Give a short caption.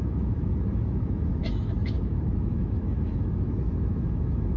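Steady low roar inside a jet airliner's cabin on final approach with flaps extended: engine and airflow noise heard from a window seat over the wing.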